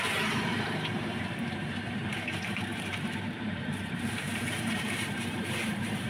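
Steady low mechanical rumble like a running engine, with faint rustling and a few light clicks as fries are tipped into a plastic bag.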